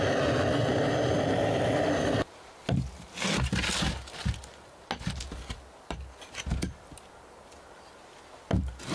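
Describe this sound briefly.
Handheld gas torch on a fuel cartridge burning with a steady rushing noise as it scorches a wooden bench top.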